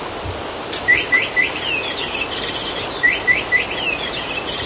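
A small songbird sings the same short twittering phrase twice. Each phrase opens with three quick upslurred notes and runs into a faster twitter and trill, over a faint steady hiss.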